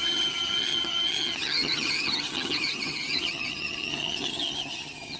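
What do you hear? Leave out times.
Huffy Torex 24-volt electric ride-on ATV's motor and gearbox whining at a high pitch.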